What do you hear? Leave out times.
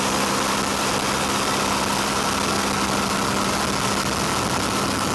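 A biplane's engine running steadily in flight, mixed with heavy wind rush in the open cockpit.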